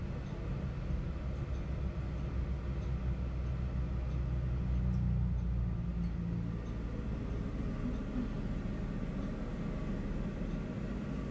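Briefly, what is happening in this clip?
Cabin noise of a moving city bus.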